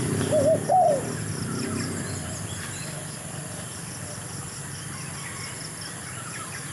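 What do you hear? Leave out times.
Spotted dove cooing.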